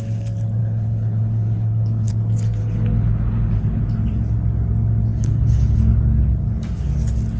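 A steady low hum, with a few faint short clicks scattered through it.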